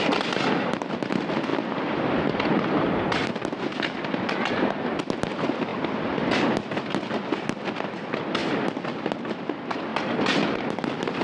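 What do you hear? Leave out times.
Fireworks display.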